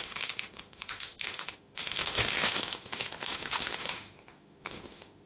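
Small plastic zip bags of diamond-painting drills crinkling as they are handled and swapped. The crackling stops about four seconds in, leaving a couple of faint clicks.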